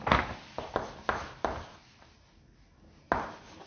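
Chalk writing on a chalkboard: a quick run of short, sharp chalk strokes and taps, a pause of about a second and a half, then two more strokes near the end.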